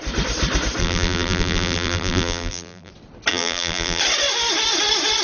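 Electric starter cranking a freshly rebuilt garden tractor engine in an attempt to start it, with starting fluid sprayed into the open carburettor intake because the fuel system is dry. It cranks in a steady rhythm, stops briefly about two and a half seconds in, then cranks again without the engine catching and running.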